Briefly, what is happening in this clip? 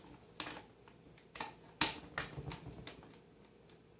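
Clusters of small clicks, taps and scrapes of hard plastic and metal as the white plastic discharge elbow is unfastened and pulled off a garbage disposal's outlet.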